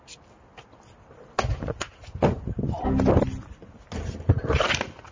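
Trainers striking and scuffing on brick and paving as a person jumps and lands, a run of irregular sharp knocks from about one and a half seconds in, with a short vocal sound mixed in.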